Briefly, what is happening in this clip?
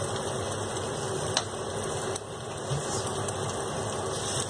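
Minced beef fritters sizzling and crackling in hot oil in a stainless steel frying pan.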